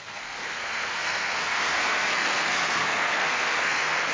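Applause from a crowd, fading in over about two seconds and then holding steady.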